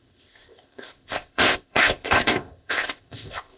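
A deck of large oracle cards being shuffled by hand: a run of quick papery slaps and riffles starting about half a second in, loudest near the middle.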